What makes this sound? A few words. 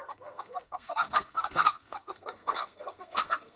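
chicken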